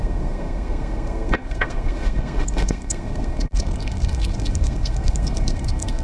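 Sugar glider nibbling and chewing a dry strip of food held close to a microphone: rapid small crunching clicks that begin about a second in and come thick and fast after that.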